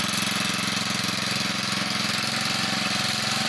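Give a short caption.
Murray Lawn Chief rear-engine riding mower's engine running at a steady speed, even and unbroken, a sign that it is running well.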